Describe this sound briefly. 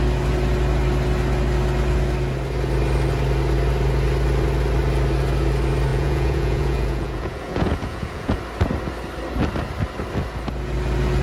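M35A2 deuce-and-a-half 6x6 truck under way, its multifuel inline-six diesel running with a steady drone.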